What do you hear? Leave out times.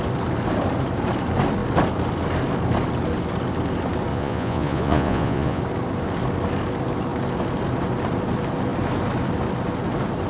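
A car driving along at steady speed, heard from inside: a steady low engine hum with road and tyre noise, and a few brief knocks.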